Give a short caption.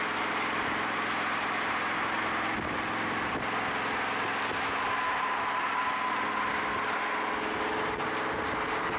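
Car engines running at road speed as two cars drive side by side, under steady road and wind noise.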